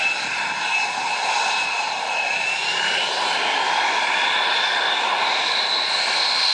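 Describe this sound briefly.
Saab JAS 39 Gripen's single jet engine whining as the fighter taxis on the road.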